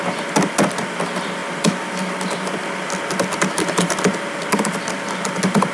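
Typing on a computer keyboard: irregular key clicks, with two louder strikes about one and two seconds in, over a faint steady hum.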